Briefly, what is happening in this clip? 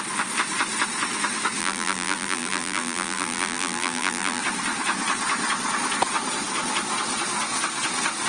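Chevrolet 230 straight-six engine in a 1967 Checker Marathon idling steadily, warming up after a cold start, with an even rapid firing pulse over a steady high hiss.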